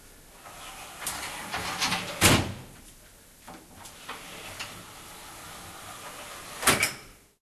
Raw sound of cheap sliding doors open/close. Various takes captured in a middle size livingroom (some reverb) with zoom H4n. Normalized/render in Reaper.
close, door, open, sliding